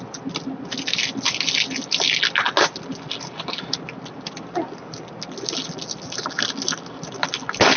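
Trading cards and their plastic sleeves being handled: patches of crisp rustling, with a sharp click about two and a half seconds in and a louder one near the end.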